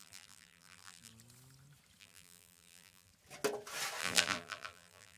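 Hands splashing and grabbing in shallow muddy water among stranded fish, with a burst of splashing about three and a half seconds in.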